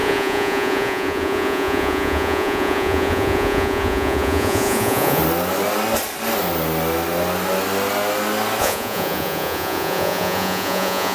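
Car engine under load on a chassis dyno, revving up through the gears: the revs climb from about three and a half seconds in, fall back at an upshift about five and a half seconds in and again about eight and a half seconds in, then climb again. Before the revs rise there is a steady hum over the running engine.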